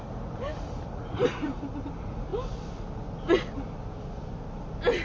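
A woman sobbing, with short, sharp gasping breaths and little whimpers every second or two, over the low, steady rumble of the car.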